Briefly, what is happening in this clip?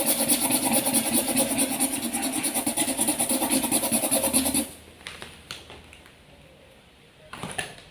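Felt-tip marker scribbling rapidly back and forth on paper, colouring in an area.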